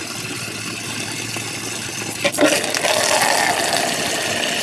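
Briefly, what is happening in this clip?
Outdoor garden tap running at full flow, water pouring steadily into a plastic bucket.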